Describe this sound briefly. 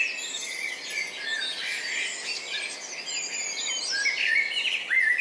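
A dense chorus of many small birds chirping and trilling at once, with overlapping short, quick calls.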